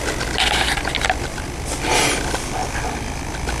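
Homemade Bedini motor's magnet wheel spinning up after a hand spin, with a steady low hum and a few sharp clicks and rattles about half a second to one and a half seconds in. The wheel rides on an eighth-inch drill-bit shaft on repelling magnets with no bearings, which makes it rattle until it gets up to speed.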